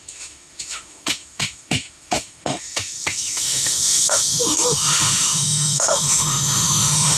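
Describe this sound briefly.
A wooden masher knocks against an iron karai in quick, irregular strikes as fish bharta is mashed.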